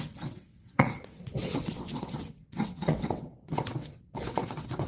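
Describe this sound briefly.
Stone pestle knocking and grinding shallots and garlic against a flat stone mortar in uneven strokes.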